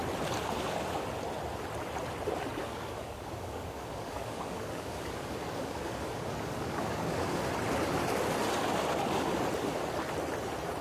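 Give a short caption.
Surf on a beach.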